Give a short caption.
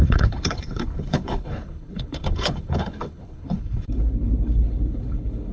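A run of short clicks, knocks and light rattles from a fishing rod and spinning reel being handled in a small boat.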